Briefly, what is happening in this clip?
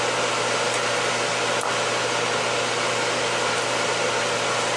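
Steady background hum and hiss.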